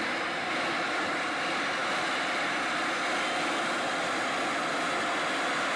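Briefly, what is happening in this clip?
The Pratt & Whitney jet engine of the Chevy Flashfire jet truck running with a steady, loud roar.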